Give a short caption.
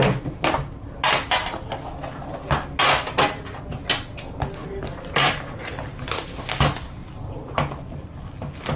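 A sealed trading-card box being unwrapped and opened by hand: plastic shrink wrap crinkling and tearing, cardboard sliding, and a metal card tin handled and opened, as scattered rustles and clicks.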